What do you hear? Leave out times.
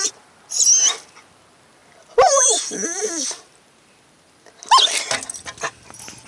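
Dog whining and whimpering in short, wavering pitched cries, with a few short barks, excited at a possum cornered in a woodpile.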